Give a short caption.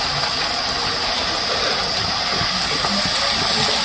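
Hot oil sizzling steadily in a kadhai as two batter rosettes (phool roti) deep-fry in it.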